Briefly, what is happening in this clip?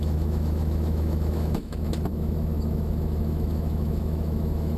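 Helicopter engine and rotor running steadily at ground idle, heard loud from inside the cabin.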